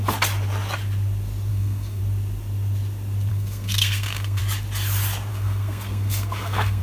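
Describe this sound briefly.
Large sheets of drawing paper are handled and slid across a table in four or five short rustling passes as the drawings are turned over. A steady low hum runs underneath.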